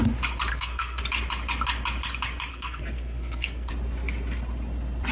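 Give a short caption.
Wooden chopsticks beating egg in a ceramic bowl.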